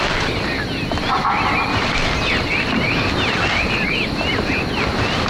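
Several birds chirping in many short, quick calls that overlap, over a soft steady background hiss.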